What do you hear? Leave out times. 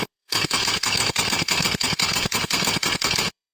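Keyboard typing: rapid, even keystroke clicks in three runs, one for each email address typed on its own line, with a short pause between runs.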